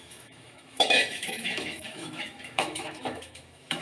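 Metal slotted spatula clattering and scraping against a steel kadai while vegetables are stirred in hot water. Quiet for about a second, then a sudden metallic clatter with ringing, followed by a few more sharp knocks.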